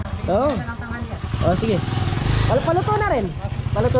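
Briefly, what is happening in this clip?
A small engine running steadily, a fast low chugging heard throughout, with several voices calling out over it.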